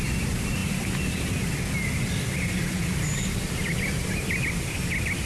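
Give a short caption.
White-tailed eagle calling: series of high yelping notes that fall in pitch, heard several times.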